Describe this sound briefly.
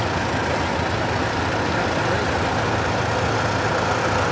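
Engine running steadily.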